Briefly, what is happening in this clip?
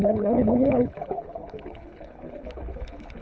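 Underwater sound of a diver breathing on a hookah regulator.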